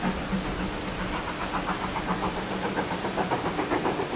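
GWR Hall class 4-6-0 steam locomotive 6960 Raveningham Hall working hard in the distance as it approaches, its exhaust beating in a quick, even rhythm.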